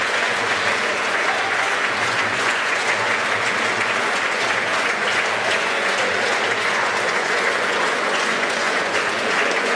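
Audience applauding steadily: dense, continuous clapping that holds at an even level throughout.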